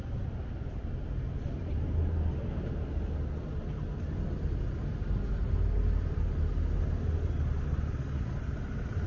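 City street traffic: cars running along the road beside the sidewalk, a steady low rumble that swells a little in the middle.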